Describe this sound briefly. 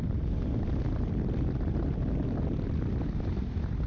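Heavy wind buffeting on the microphone of a Bajaj Pulsar RS 200 at high speed.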